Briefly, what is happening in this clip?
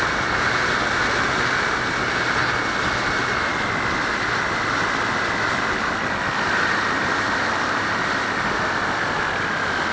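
In-flight sound from an RC plane's onboard camera: steady rushing air over the airframe, with a high propeller whine that drifts slowly up and down in pitch.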